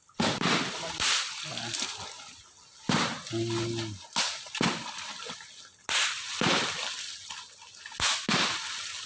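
Long poles slapping down hard on the surface of a shallow, weed-choked pond: sharp smacks, each followed by a brief splash, coming every second or two and often in pairs. This is the traditional way of beating the water to drive fish forward into a net. One of the men gives a short call about three and a half seconds in.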